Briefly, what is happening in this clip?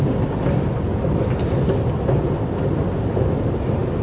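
Steady low rumbling drone of an underground metro station's machinery, unchanged throughout, with a faint steady tone above it and a few faint clicks.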